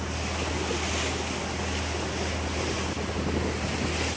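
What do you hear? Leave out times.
Passenger boat's engine running with a steady low hum, over the rush of water along the hull and wind on the microphone.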